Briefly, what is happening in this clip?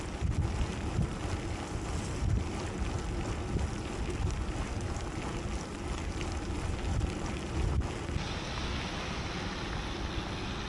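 Wind buffeting the microphone and tyre noise on a wet road while cycling in the rain.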